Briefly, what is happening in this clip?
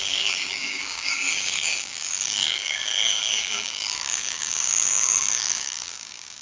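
Small handheld power tool spinning a sandpaper disc on a yellow backing pad against a wet plastic headlight lens, running steadily with a high-pitched hiss that shifts as the disc is pressed and moved: machine wet-sanding to cut away the lens's yellowed, scratched surface.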